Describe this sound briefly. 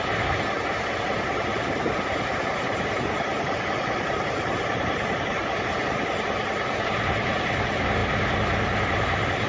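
Carrier Transicold reefer unit running its automatic pretrip.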